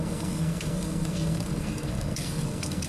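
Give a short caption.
Fish sizzling and crackling on a grill over a briquette fire, a dense run of small pops and ticks, over a steady low hum.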